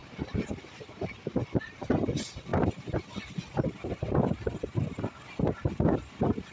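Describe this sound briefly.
Passenger train coach running at speed, heard from its doorway: wheels clattering rapidly and unevenly over the rail joints over a steady rush of track noise.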